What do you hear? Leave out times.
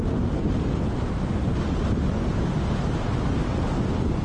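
Steady wind rumble on the microphone of a car driving at speed, with road noise underneath: an even, unbroken low rush.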